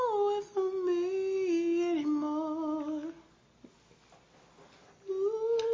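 A person humming a slow tune in long held notes that step down in pitch, for about three seconds; after a short pause another held note starts near the end.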